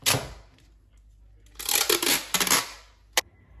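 Clear mailing tape pulled from a handheld dispenser and torn off: a short rip just after the start and a longer run of ripping about two seconds in, then a single sharp click near the end.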